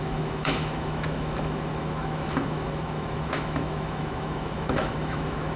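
Scattered light clicks and crinkles of hands pressing and moulding a butyl-based stretchy tape, with its plastic release film, around a pipe through an airtight membrane. The sharpest click comes about half a second in, and a steady low hum runs underneath.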